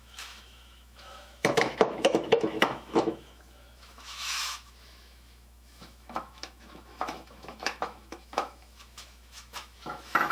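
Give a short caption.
Metal hand tools clattering and clinking on a wooden workbench as a hand drill and its bits are handled and put away. There are two louder stretches of rattling and scattered single clicks between them.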